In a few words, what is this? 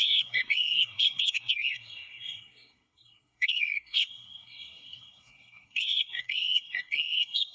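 magpie-robin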